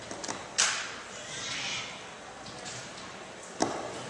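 Crowd murmuring in a large echoing gymnasium, broken by a few sharp knocks: one about a second in that rings on in the hall, and two close together near the end.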